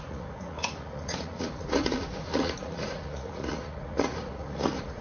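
A person eating cucumber salad by hand: chewing and biting, with scattered sharp clicks and a few short, faint mouth sounds.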